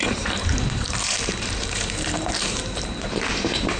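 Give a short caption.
Close-miked chewing of a mouthful of giant mac-and-cheese pizza slice, with scattered crisp crunches from the crust, which is still crunchy.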